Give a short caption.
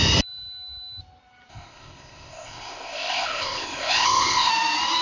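Electric motors and propellers of a foam VTOL RC plane whining loud and high at power.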